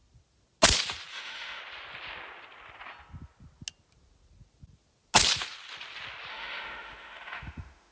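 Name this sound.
rifle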